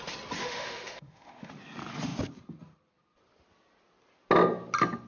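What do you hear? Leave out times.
Cardboard box flaps being opened and rustled.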